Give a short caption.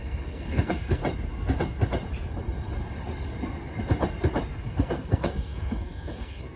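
MBTA diesel commuter train passing close.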